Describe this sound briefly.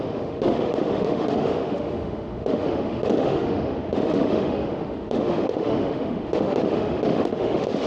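Aerial fireworks going off.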